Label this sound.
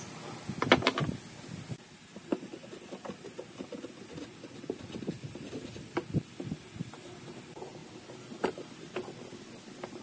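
wood parts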